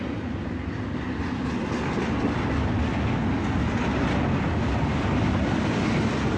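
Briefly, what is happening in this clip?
Double-stack intermodal freight train of container-carrying well cars rolling past.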